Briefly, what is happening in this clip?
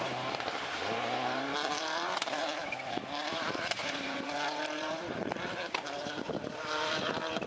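Rally car engine revving hard on a wet gravel course, its pitch rising and falling again and again as the driver accelerates, lifts and shifts through the turns.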